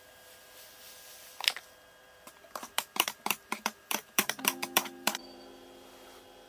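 Spoon stirring a drink in an enamel camp mug, clinking against the metal sides. A single clink comes about one and a half seconds in, then a quick run of clinks at about four or five a second for some two and a half seconds.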